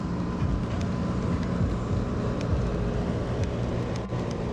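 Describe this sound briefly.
Loud steady engine rumble with a constant low hum and a faint steady whine, dotted with scattered light clicks.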